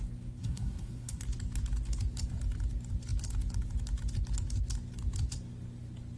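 Typing on a computer keyboard: a quick, irregular run of keystrokes that starts about half a second in and stops shortly before the end, over a faint steady hum.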